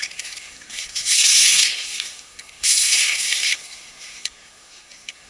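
Rustling and swishing of tall grass and clothing brushing past as someone walks, coming in a few bursts, with a few light clicks in between.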